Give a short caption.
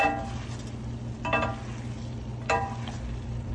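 Spaghetti sizzling in sauce as it is tossed in a stainless steel pan with a wooden spoon and metal tongs.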